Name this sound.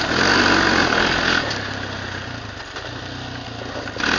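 quad engine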